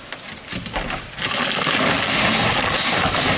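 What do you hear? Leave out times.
A steady high insect drone.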